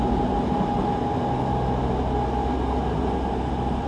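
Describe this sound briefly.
Yokohama subway 3000A train running, heard from on board: the whine of its Mitsubishi GTO-VVVF traction inverter and motors over steady wheel and track rumble. The whine holds steady.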